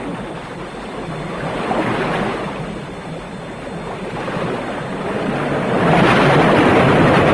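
Whitewater rapids rushing and churning in a steady roar of water that swells and ebbs, growing louder near the end.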